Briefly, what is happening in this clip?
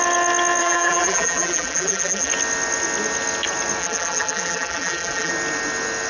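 Approaching express train's locomotive horn sounding two long, steady blasts.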